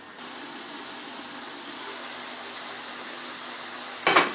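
Steady hiss of a covered pot of chopped goat liver and offal cooking on the stove, a little louder from about half a second in, then two loud knocks about half a second apart near the end.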